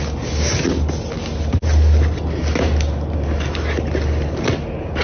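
A taped cardboard package being handled and its packing tape slit open along the seam: soft scraping and rustling, with a few sharp clicks and taps.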